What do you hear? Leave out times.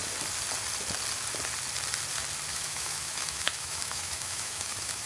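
Burger frying in a small frying pan, sizzling steadily, with grease popping in scattered sharp crackles.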